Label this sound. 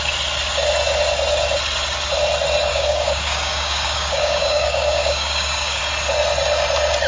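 RC excavator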